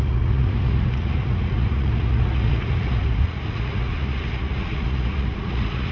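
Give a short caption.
Small car ferry's diesel engine idling at the landing, a steady low hum, with water and wind noise.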